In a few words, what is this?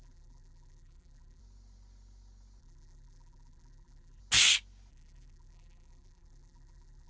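sneeze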